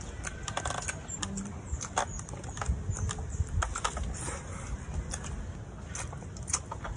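Close-up eating sounds: open-mouthed chewing and lip-smacking, a run of irregular wet clicks, as rice and fish are eaten by hand.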